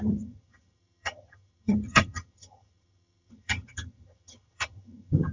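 Tarot cards being flipped and laid one by one onto a stack on a wooden table: about ten soft card clicks and taps at an uneven pace, the loudest near the end.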